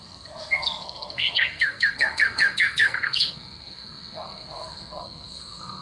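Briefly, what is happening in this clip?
A songbird singing three phrases of fast repeated notes, with a few short sharp chirps between them, over a steady high insect trill.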